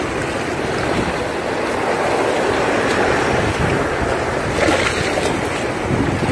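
Steady rush of surf, with wind buffeting the microphone; a brief knock about five seconds in.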